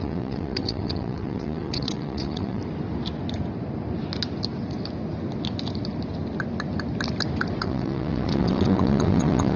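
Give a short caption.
Scarlet macaws cracking sunflower seeds with their beaks: irregular sharp cracks and crunches over a steady low background rumble.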